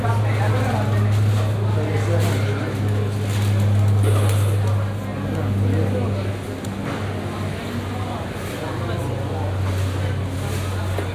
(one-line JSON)
{"title": "Rome, Marceto di Testacio - market at closing time", "date": "2014-09-01 12:17:00", "description": "walking around a market. most stalls already closed. just a few grocers offering their products.", "latitude": "41.88", "longitude": "12.47", "altitude": "18", "timezone": "Europe/Rome"}